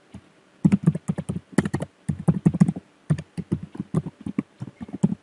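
Typing on a computer keyboard: quick irregular runs of key clicks, starting about half a second in.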